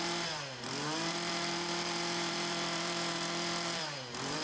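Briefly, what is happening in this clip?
A 27cc two-stroke brush cutter engine idling.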